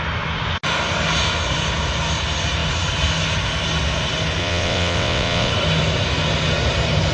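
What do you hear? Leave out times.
Airliner engine noise, continuous and fairly loud, strongest in the low range.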